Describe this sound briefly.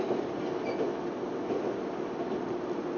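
Running noise of a Semboku Rapid Railway 5000 series electric train under way, heard from inside the car: a steady rumble and hum of wheels on rail.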